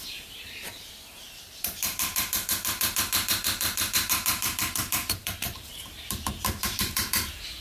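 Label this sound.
hammer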